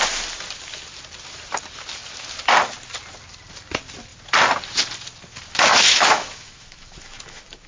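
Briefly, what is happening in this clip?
Long bamboo poles clattering as a bundle is set down and handled.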